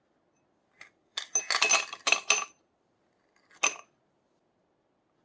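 Ice cubes dropped into a drinking glass, clinking against the glass: a quick run of sharp clinks lasting about a second and a half, then one more clink about three and a half seconds in.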